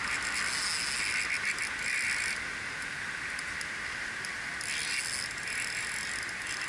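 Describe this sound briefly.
Okuma RTX 40 spinning reel's drag clicking in three bursts as a hooked asp pulls line against it during the fight, over a faint steady hiss.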